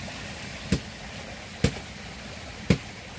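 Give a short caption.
Steady rush of river water.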